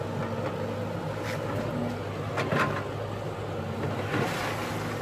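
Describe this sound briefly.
Caterpillar E120B hydraulic excavator's diesel engine running under load while it digs, its pitch shifting as the hydraulics work. Scattered sharp knocks of the bucket and tracks.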